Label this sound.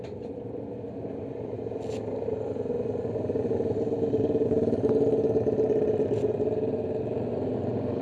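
motorcycle engine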